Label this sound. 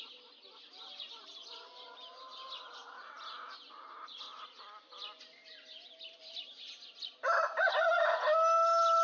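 rooster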